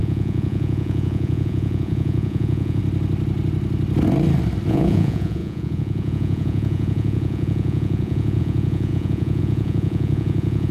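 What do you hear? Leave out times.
Yamaha Ténéré motorcycle engine idling at about 1,400 rpm.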